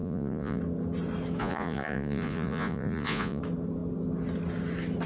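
Pages of a hardcover picture book being turned by hand: soft paper swishes and rustling, with a few short taps as the pages are handled, over a faint steady hum.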